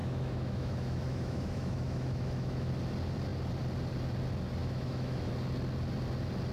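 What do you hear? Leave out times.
Cabin drone of a Piper PA-28 Arrow in flight: its single piston engine and propeller running steadily and loud.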